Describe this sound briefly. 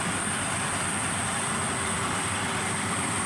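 Crawler rice combine harvester running steadily as it cuts rice: a dense, even engine and machinery noise with a thin high whine over it.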